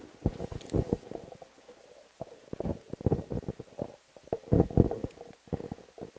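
Irregular muffled thumps and rubbing of microphone handling noise, as handheld microphones are carried and gripped while people shift about.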